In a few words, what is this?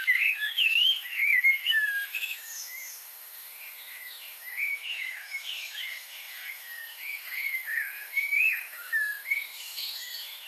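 bird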